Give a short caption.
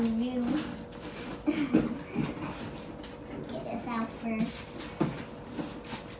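A young child making short wordless vocal sounds while cardboard pieces are shifted and knocked against a cardboard box, with several sharp clicks among the handling.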